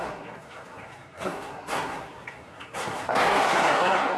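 Stomp shear cutting a sheet of 18-gauge steel: a few light knocks, then one loud clunk about three seconds in as the blade comes down, dying away over about a second.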